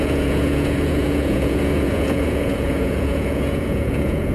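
A vehicle engine running steadily with an even, low drone and a constant hum, heard close up.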